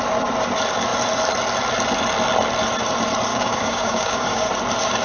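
Bench belt sander running steadily, with a row of wooden toy wheels on a dowel held against the abrasive belt to sand their edges off. The sound stops abruptly near the end.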